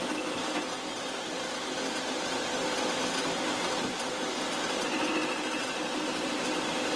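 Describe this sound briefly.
Metal lathe running while a sharp-pointed carbide tool bit takes a light cut of a few thousandths off a round bar as the carriage feeds along: a steady machine whir with the hiss of cutting.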